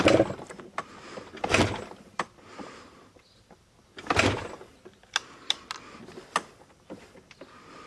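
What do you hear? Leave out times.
Yamaha Banshee's parallel-twin two-stroke engine being kick-started.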